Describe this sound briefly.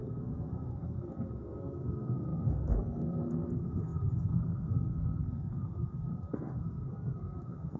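Car engine and tyre rumble heard from inside the cabin while driving, the engine note rising and falling as the car speeds up and slows.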